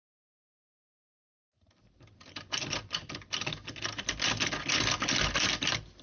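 Round metal doorknob being turned and rattled: a quick run of metallic clicks and jangles that starts about one and a half seconds in, grows louder, then stops suddenly.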